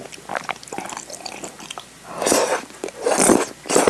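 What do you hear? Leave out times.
Close-miked sipping and slurping of miso soup from a bowl, with chewing and swallowing between sips.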